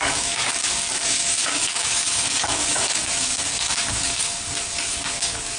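Garlic cloves sizzling in hot oil with tempered mustard, fenugreek and fennel seeds in a metal kadhai, while a steel ladle stirs them with scattered clicks and scrapes against the pan. The sizzle eases a little in the last couple of seconds.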